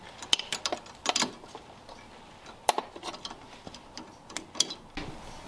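Socket ratchet and wrench tightening a bolt on a metal bracket: irregular clusters of sharp ratchet clicks and metal-on-metal clinks.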